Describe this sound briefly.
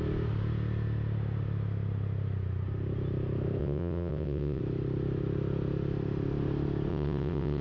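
Yamaha XSR 155's single-cylinder engine running through an aftermarket Akrapovic-replica exhaust while riding. The engine note mostly holds steady, shifting in pitch a few times.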